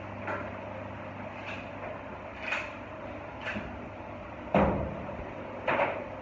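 Short knocks and thuds from a large sturgeon being handled and cut on a cutting board, about six of them, the loudest about four and a half seconds in, over a steady low hum.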